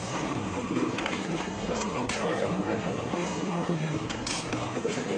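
Indistinct chatter of several people talking at once, with a few light knocks and clicks.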